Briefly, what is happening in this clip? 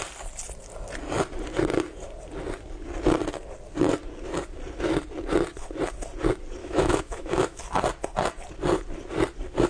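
Close-up crunching and chewing of frozen blue ice chunks, a quick run of sharp, brittle crunches as the ice is bitten and ground between the teeth.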